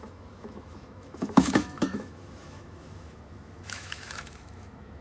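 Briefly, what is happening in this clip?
Air fryer drawer being pulled open: a few light plastic clicks.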